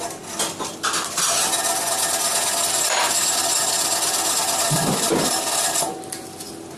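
A cymbal's cracked edge being hand-sanded with fine 320-grit sandpaper: a steady gritty rubbing with a few light metallic clinks, smoothing the cut-out so the crack stops spreading.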